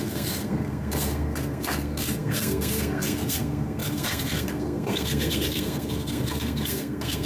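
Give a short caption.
Paintbrush bristles stroking over a wooden cutout, making faint, quick scratchy brushing strokes over and over.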